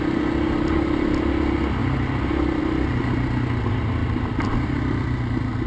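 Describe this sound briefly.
Honda ATC250ES Big Red three-wheeler's four-stroke single-cylinder engine running.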